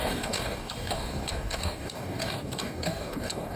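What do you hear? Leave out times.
Sheet winch ratcheting as the jib sheet is trimmed in after a tack.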